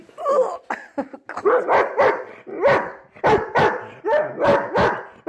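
Weimaraner barking insistently, a run of about a dozen short pitched barks with no pause between them: demand barking at her owner.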